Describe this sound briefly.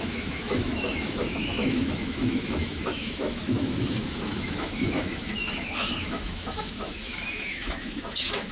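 Short bird chirps come and go in the background, with a few sharp snaps as green bean pods are broken by hand.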